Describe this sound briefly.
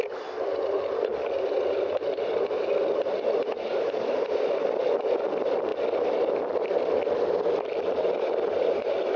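Steady rushing noise of a bicycle in motion, wind and tyres on the bike camera's microphone.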